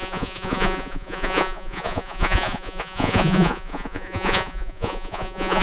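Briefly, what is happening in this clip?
Irregular rustling of plastic wrap and fabric, with light knocks, as wagon parts are unpacked and handled.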